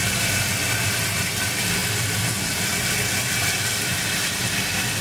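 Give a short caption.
Ridge gourd and potato pieces sizzling steadily in hot oil in a wok.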